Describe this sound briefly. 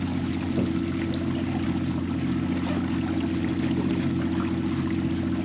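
Boat engine running steadily at a constant pitch, with water rushing past.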